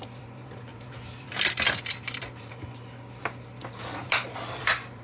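Paper handling on a craft mat: cardstock and a card base being moved and tapped down, with a rustling cluster of taps about one and a half seconds in and two sharp ticks near the end, over a steady low hum.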